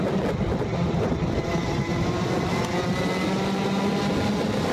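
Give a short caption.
Two-stroke Rotax kart engine at high revs under the driver, heard from onboard.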